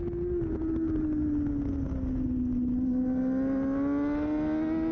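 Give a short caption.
Kawasaki ZX-6R 636 inline-four engine running hard on a track lap, recorded onboard with wind rushing past the microphone.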